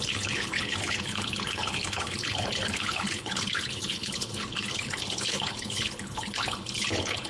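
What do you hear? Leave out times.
Tap water running into a stainless-steel kitchen sink while raw chicken drumsticks are rinsed by hand under it.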